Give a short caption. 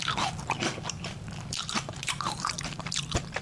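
Close-miked chewing of crunchy chocolate cereal balls soaked in milk.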